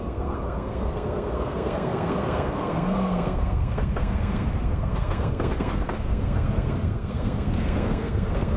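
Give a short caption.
A tram running on its rails.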